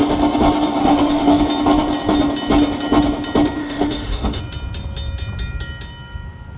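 Railroad crossing bell ringing in rapid, even strokes over the rumble of a passing freight train. The sound fades out near the end.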